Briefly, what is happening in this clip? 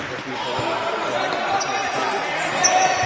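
Futsal ball being kicked and bouncing on an indoor court, with players shouting to each other, all echoing in a large hall.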